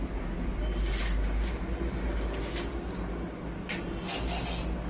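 A few brief rustling and knocking handling noises on a kitchen counter, over a steady low hum.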